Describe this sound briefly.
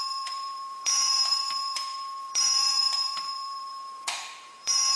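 Simplex 2902-9240 electric bell-chime ringing in single strokes.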